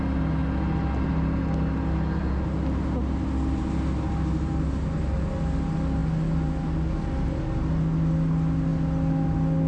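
Heavy diesel engine running at a steady speed, its even hum unbroken.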